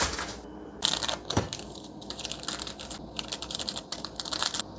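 Thin plastic seasoning sachets from an instant mi goreng pack being torn open and squeezed, a dense run of crisp crinkling and crackling that stops shortly before the end. A short rush of noise comes right at the start.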